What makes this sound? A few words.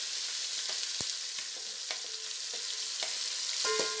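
frying onions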